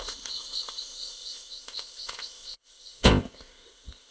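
Night insects chirping in a steady high rhythm, about five chirps a second, over a constant high insect hum, with a few light clicks. The sound cuts out briefly, then a single loud thump comes a little after three seconds in.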